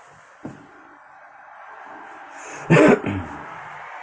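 A man's single short cough about three seconds in, with a smaller catch just after it, over low room tone.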